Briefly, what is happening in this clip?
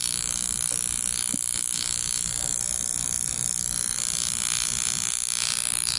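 Oxylift high-frequency facial wand running as its glowing glass electrode glides over the skin: a steady high hiss broken by irregular crackling snaps, the small sparks that she calls a little electric shock.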